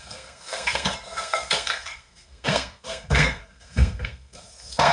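A nested aluminium camping pot set being handled and taken out of its mesh carry bag: soft rustling, then several short, dull knocks in the second half.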